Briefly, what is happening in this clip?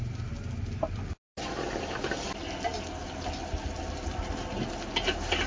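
Stir-frying in a wok over a gas burner: food sizzling while a metal spatula scrapes and clicks against the wok, over a steady low hum.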